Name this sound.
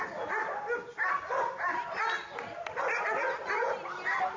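dog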